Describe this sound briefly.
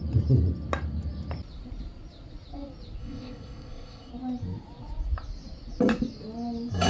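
Bowls set down on a wooden table.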